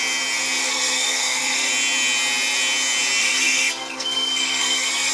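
Small handheld rotary multitool with an abrasive cut-off disc cutting through a rusty steel exhaust pipe: a steady high whine over a grinding hiss. About two-thirds of the way through the whine briefly drops in pitch and level, then picks back up as the cut goes on.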